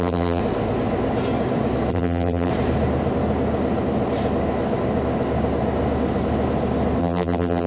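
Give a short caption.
Diesel locomotive's engine running steadily as it hauls a passenger train slowly into the platform, with a few short high squeals from the wheels.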